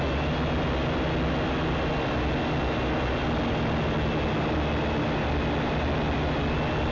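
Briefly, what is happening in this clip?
WLtoys V959 quadcopter's four brushed motors and propellers, picked up by the craft's onboard camera microphone while in flight: a loud, steady buzzing with a high whine that wavers slightly in pitch as the throttle changes.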